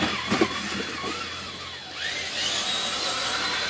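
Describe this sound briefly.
Traxxas Summit electric RC truck's motor and geartrain whining, the pitch rising and falling as the throttle is worked, with scattered knocks of tyres and chassis on rock.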